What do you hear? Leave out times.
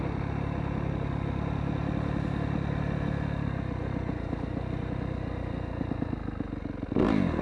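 Dirt bike engine revving up and down as the rider works the throttle and gears while riding.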